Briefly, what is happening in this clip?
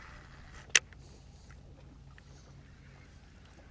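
Steady low hum and rumble aboard an aluminum fishing boat.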